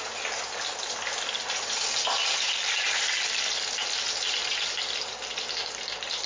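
Rohu fish steaks frying in hot mustard oil in a stainless steel pan: a steady crackling sizzle that swells about two and a half seconds in.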